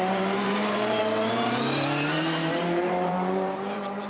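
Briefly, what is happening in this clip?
Rally car engine accelerating hard.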